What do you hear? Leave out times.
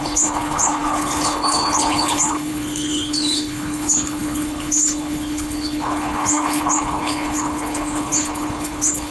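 Small birds chirping in many short, high calls, played through a laptop's speakers from a bird video for cats, over a steady low hum.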